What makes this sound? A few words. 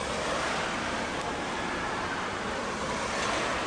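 police siren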